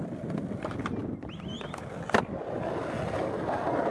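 Skateboard wheels rolling on concrete, with several sharp clacks of the board. The loudest clack comes about two and a half seconds in.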